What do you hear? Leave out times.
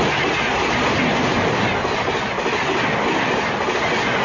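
Shatabdi Express passenger train, hauled by an electric locomotive, passing close at speed: a loud rush with the coaches' wheels clicking over the rails.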